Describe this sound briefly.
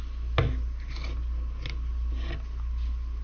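A steady low hum, with scattered light clicks and scrapes of a pistol fitted with red dot sights being handled.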